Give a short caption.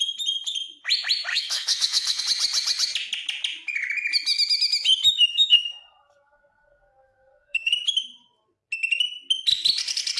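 Cucak ijo (green leafbird) singing loudly in bursts: clear whistled notes that slide up and down, mixed with fast chattering trills, with a few short pauses between phrases.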